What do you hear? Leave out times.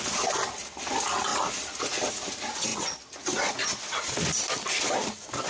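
A Dogo Argentino and a Patterdale terrier play-fighting.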